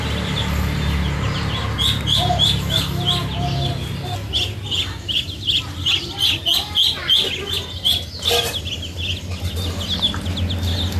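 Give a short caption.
Muscovy ducklings peeping.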